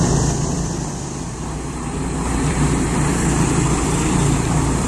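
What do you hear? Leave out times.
Heavy diesel engine running steadily, a constant low rumble.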